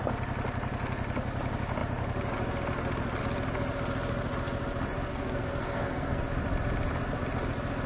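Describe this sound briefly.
Yamaha Tracer 7's parallel-twin engine running steadily under way, with a few short sharp clicks.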